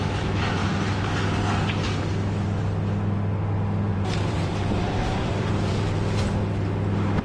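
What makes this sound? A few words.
chainsaw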